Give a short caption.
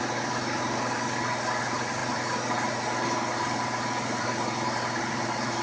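Moulinex blender motor running steadily as it blends a thin liquid cake batter.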